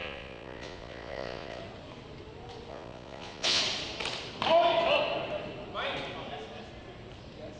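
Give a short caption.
Longsword fencing bout.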